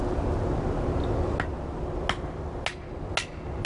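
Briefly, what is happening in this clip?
Hatchet chopping into small logs to split kindling: sharp knocks of steel into wood at an uneven pace.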